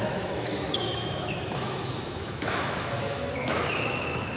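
Badminton court sounds in a large hall: a single sharp tap about a second in, short high squeaks of court shoes, and about a second of rushing noise near the middle.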